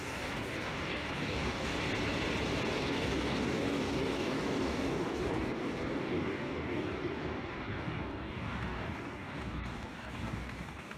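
Freight train of tank wagons hauled by an electric locomotive passing by, the wheels and wagons rolling on the track. It swells to a peak about three and a half seconds in, then fades as it moves away, and cuts off suddenly near the end.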